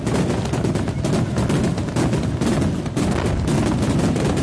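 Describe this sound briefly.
Fireworks display.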